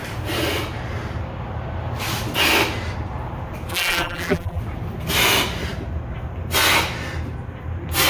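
A man's forceful breaths, six sharp puffs about one and a half seconds apart, one with each barbell bench-press rep. A single light click about halfway through, over a steady low hum.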